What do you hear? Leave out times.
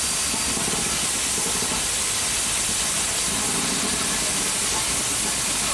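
Steady hiss of steam escaping around the cylinders of Southern Pacific GS-4 4-8-4 steam locomotive #4449.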